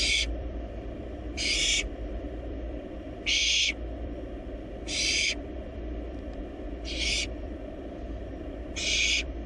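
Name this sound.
barn owl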